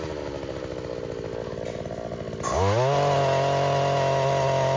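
Single-cylinder two-stroke petrol engine of a Takyo TK3P wheeled push-frame earth auger boring into soil. It runs at low revs, is throttled up sharply a little past halfway, and holds at steady high revs, louder.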